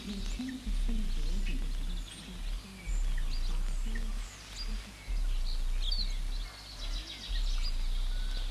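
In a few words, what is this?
bird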